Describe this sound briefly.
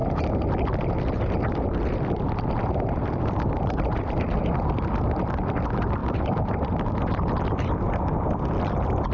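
Steady wind and road noise from a Honda Rebel 500 motorcycle riding at speed through heavy rain, with many quick taps of raindrops striking the camera.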